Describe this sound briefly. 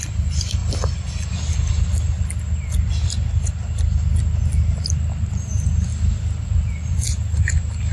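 Macaque biting kernels off a corn cob and chewing, with sharp wet clicks and crunches scattered throughout over a steady low rumble.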